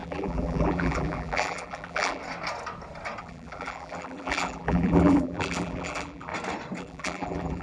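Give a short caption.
JCB excavator at work on earth and rock.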